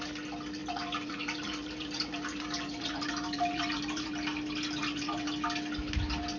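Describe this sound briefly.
Water trickling and dripping in many small, quick splashes over a steady low hum.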